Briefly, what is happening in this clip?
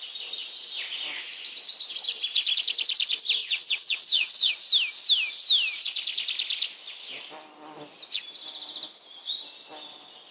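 Outdoor nature ambience.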